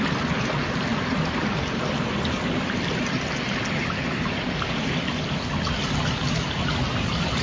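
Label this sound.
stream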